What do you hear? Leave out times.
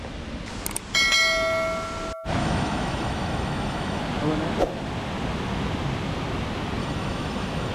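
Steady rushing roar of a large waterfall, Dunhinda Falls.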